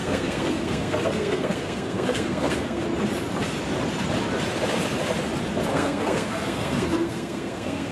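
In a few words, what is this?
freight train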